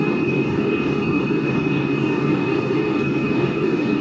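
Jet engine and airflow noise inside the cabin of an Airbus A320 climbing out after takeoff: a steady low rush with thin, steady whining tones above it.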